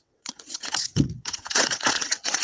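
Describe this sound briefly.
Foil trading-card pack wrappers being torn open and crinkled by hand, in four bursts of crackly rustling with short pauses between them.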